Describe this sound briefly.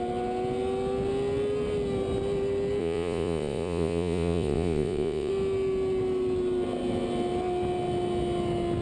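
Sportbike engine running hard on a racetrack, heard from the bike itself with wind rush.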